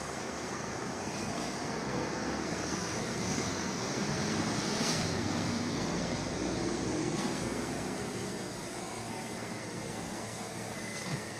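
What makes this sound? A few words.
engine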